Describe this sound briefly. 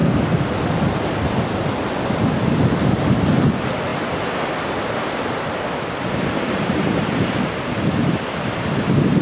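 Heavy ocean surf breaking on a rocky coast, a continuous roar of crashing waves and whitewater.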